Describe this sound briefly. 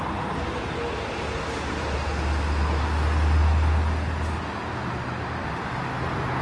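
Road traffic passing on a street.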